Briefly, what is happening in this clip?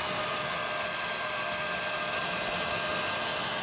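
Electric heat gun running steadily, its fan blowing with a steady whine, heating heat-shrink insulating wraps around crimped aluminum-to-copper wire connectors.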